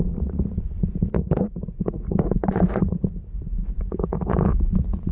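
Muffled, irregular knocks and low rumbling heard underwater through a submerged camera's housing as a pickerel is pulled up through an ice-fishing hole on the line.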